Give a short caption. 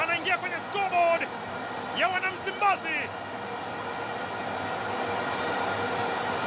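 A football commentator calling a goal in excited bursts over the steady noise of a stadium crowd.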